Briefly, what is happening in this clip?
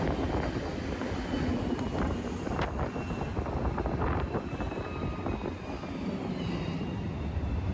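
Tour bus driving.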